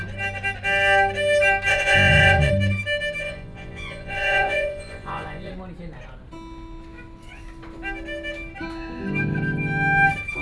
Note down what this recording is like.
A visually impaired person to play with the orchestra is practicing sound of conversation, Binaural recording, Zoom H6+ Soundman OKM II